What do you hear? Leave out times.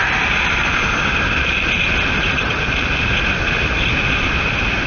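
Steady riding noise of a road bike on a tarmac path.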